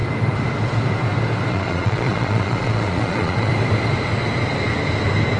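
German regional (Regio) train running past close by: a steady rumble of wheels on rail with a thin, steady high whine above it.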